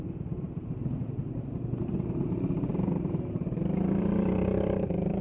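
Small motorcycle engines in street traffic give a steady low running noise. About three seconds in, one close by grows louder for a couple of seconds, as if revving, then cuts off suddenly shortly before the end.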